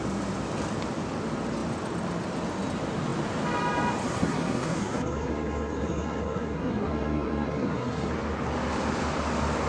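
Road traffic noise of passing cars, with a short horn toot about three and a half seconds in. Partway through, the sound changes abruptly to steadier highway traffic with a low, constant hum.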